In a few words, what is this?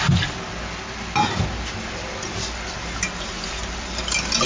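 water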